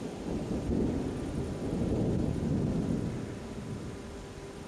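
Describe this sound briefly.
Rolling thunder.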